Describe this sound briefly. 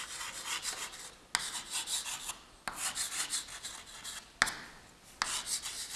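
Chalk writing on a chalkboard: runs of short scratching strokes broken by brief pauses, with sharp taps as the chalk meets the board.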